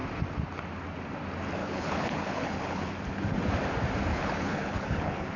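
Baltic Sea waves washing on the shore, swelling into a louder wash around the middle, with wind buffeting the microphone in a few low thumps near the start.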